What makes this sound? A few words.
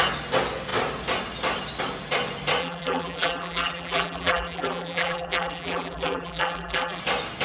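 flour mill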